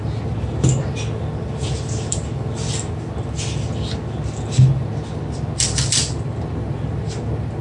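Scattered light clicks and taps of small tools and parts being handled while a Nikon DSLR is taken apart, over a steady low hum. The loudest is a single knock about four and a half seconds in, followed by a quick run of clicks a second later.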